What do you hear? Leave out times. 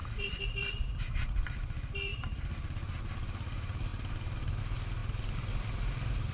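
Royal Enfield Electra 350 twin-spark single-cylinder engine running as the bike rides over a rough dirt track, with heavy wind rumble on the microphone and scattered knocks from the bumps.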